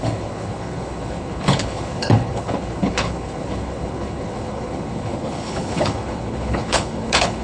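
Kitchen handling noises: a scattering of short knocks and clicks, the loudest about two seconds in, over a steady faint hum.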